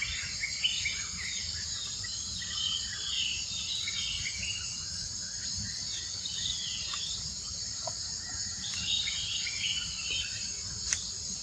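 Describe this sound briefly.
Steady, high-pitched insect chorus.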